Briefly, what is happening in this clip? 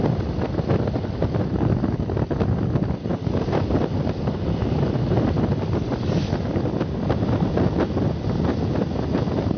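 Wind buffeting the microphone on a moving motorcycle, a steady loud rumble, with the motorcycle's engine running underneath.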